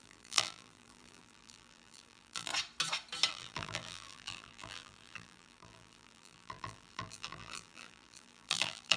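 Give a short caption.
Slotted metal spoon scraping and clinking against a stainless steel saucepan as lo mein noodles, vegetables and broccoli are stirred, in irregular strokes with short pauses. Food sizzles faintly in the hot pan underneath.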